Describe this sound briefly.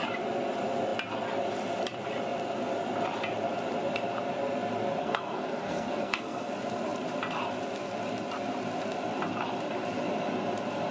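A metal ladle stirring chunks of snake meat cooking in a hot wok, with a steady hiss from the pan and scattered clicks of the ladle against the wok.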